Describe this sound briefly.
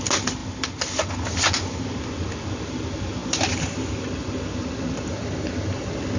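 Plastic VHS clamshell case being handled.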